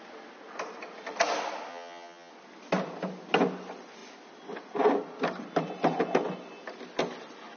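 Metal clicks and knocks from LED display cabinets being handled and fastened with their quick-lock levers. About eight or nine irregular clacks, with a louder, longer clatter near the end.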